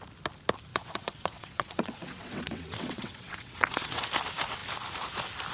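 Jiffy Pop popcorn popping in its foil pan over a campfire: scattered sharp pops at first, turning into denser, quicker popping with a sizzle about three and a half seconds in.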